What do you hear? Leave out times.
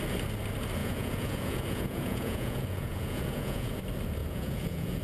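BMW 540's V8 engine heard from inside the car under hard track driving. Its pitch repeatedly climbs and drops as it is revved through the gears, over steady road and tyre rumble.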